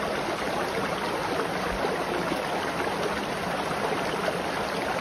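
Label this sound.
stream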